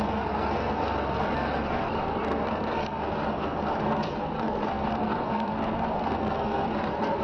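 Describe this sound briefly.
Diesel engine of a Scania K93CRB bus running steadily, heard from inside the passenger saloon of its Wright Endurance body.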